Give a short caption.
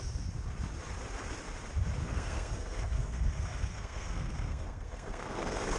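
Wind rushing over an action camera's microphone during a downhill ski run, with the hiss of skis sliding on snow.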